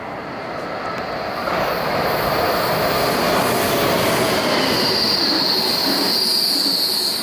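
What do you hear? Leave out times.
A KTX high-speed trainset running past on steel rails.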